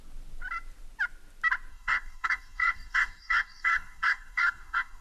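Turkey call sounding a loud run of about a dozen evenly spaced notes, each breaking from high to low and coming slightly faster toward the end, sent out to try to make a distant gobbler answer.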